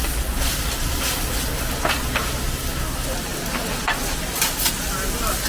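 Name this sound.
griddle spatula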